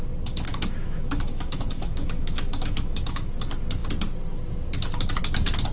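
Typing on a computer keyboard: a run of quick, irregular key clicks with a short lull a little past halfway, over a faint low hum.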